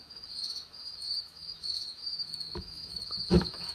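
A cricket chirping in a steady, pulsing high trill, with two light knocks near the end as chainsaw crankcase parts are handled on the bench.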